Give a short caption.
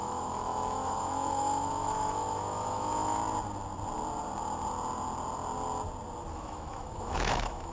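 Race car engine heard from inside the cabin under hard acceleration.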